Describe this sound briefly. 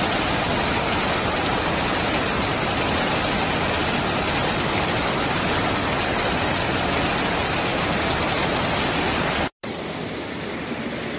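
Loud, steady rush of heavy water in torrential rain.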